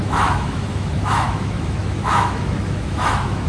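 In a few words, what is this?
breathing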